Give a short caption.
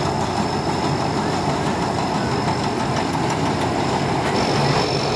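Sincharoenyont (SCY) tracked rice combine harvester working through lodged rice: its engine and threshing machinery run steadily under load, a dense mechanical rattle over a low engine hum, with a thin steady high whine above it.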